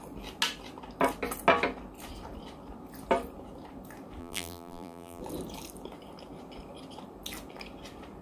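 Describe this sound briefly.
A man chewing and biting mouthfuls of oil rice and salad vegetables close to the microphone, with sharp clicks of the spoon and fork on the plate now and then.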